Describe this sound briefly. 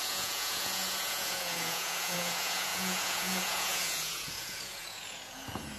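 Bosch angle grinder fitted with a sanding disc, running and sanding pine boards with a steady, loud whine.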